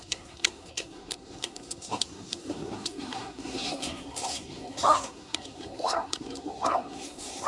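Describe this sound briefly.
A person eating: chewing and biting food, with many small clicks of utensils and mouth sounds.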